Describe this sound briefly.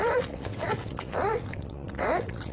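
Beaver calling.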